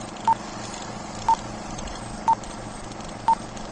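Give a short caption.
Film-leader countdown beeps.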